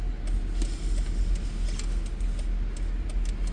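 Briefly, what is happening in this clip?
Steady low rumble of a car idling and city traffic, heard from inside a car stopped at a light.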